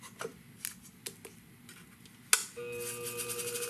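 Clicks and knocks as an abrasive disc is fitted onto a Scimech flathone shear-sharpening machine. Then a sharp click, and the machine starts about two and a half seconds in and runs with a steady hum and a fast, even ticking from the spinning disc.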